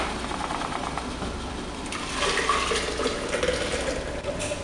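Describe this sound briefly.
Fresh vegetable juice poured from the juicer's juice container into a glass pitcher.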